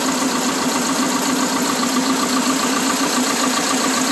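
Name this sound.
tractor engine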